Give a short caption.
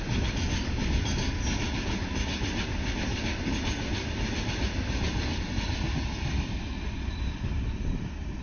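Freight train of covered cement hopper wagons rolling past, wheels clattering over the rails.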